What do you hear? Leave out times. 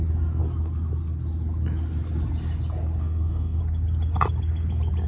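A steady low mechanical hum.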